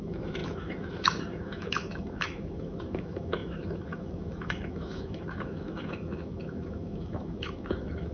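A person chewing a forkful of tender stuffed bell pepper, quietly and with the mouth closed. Small sharp clicks come here and there through the chewing.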